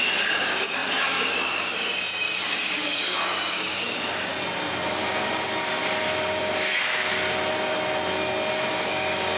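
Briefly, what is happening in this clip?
Steady running of a Kirow railway crane and its work train: a constant low hum with several steady tones, and a high whine that slowly wavers up and down in pitch.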